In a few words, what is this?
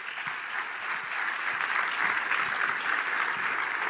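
applause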